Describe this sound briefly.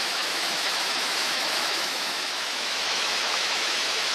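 Small waterfall spilling over mossy rock into a pool.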